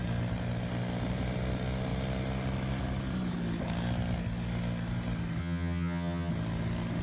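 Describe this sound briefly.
Close-up engine noise from off-road machines riding along at a steady trail pace.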